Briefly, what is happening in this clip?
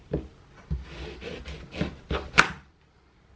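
Chef's knife cutting carrots on a plastic cutting board.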